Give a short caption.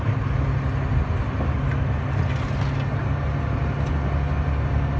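Trailer truck's diesel engine running at a steady, even speed while driving on a rough dirt road, with a few short knocks and rattles along the way.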